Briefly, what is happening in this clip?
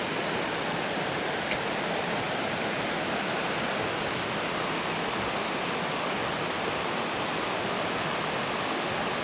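Steady rush of creek current running over rocks and rapids.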